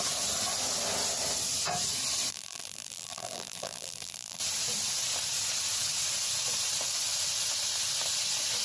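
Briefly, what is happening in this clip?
Food sizzling and frying in a hot wok over a gas flame, a steady hiss, with a few sharp clicks of a utensil against the wok as it is stirred.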